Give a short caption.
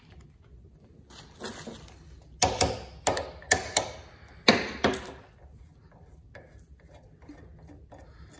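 Ratchet and socket clacking against a 6.0 Powerstroke oil rail held in a steel vise.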